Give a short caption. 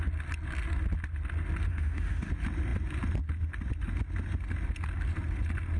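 Steady, loud low rumble of wind and ride vibration picked up by a GoPro camera mounted on the seat post of a moving bicycle, with traffic noise from the bridge roadway mixed in.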